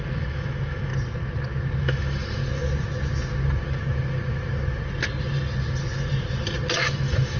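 An iPhone 6s display being pried up from its frame by hand, with a faint click about five seconds in and a brief loud snap just before seven seconds as the screen comes free. A steady low hum runs underneath.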